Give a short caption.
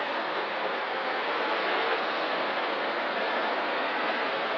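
Ocean surf on a rocky coast: a steady, even hiss of breaking and washing waves with only slight rises and falls in level.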